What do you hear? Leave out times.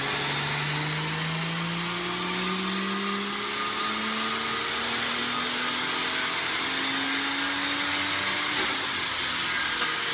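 A Ford FG Falcon G6E Turbo's turbocharged 4.0-litre inline-six making a full-throttle chassis-dyno power run on its stock turbocharger at 20 psi boost.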